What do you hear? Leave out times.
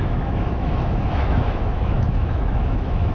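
Steady wind rushing over the microphone with a low road rumble, from a rider's camera on a road bike moving at speed.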